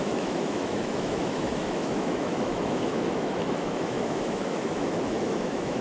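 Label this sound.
river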